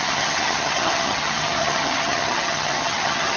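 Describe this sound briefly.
Steady rushing of running water, an even hiss that does not change throughout.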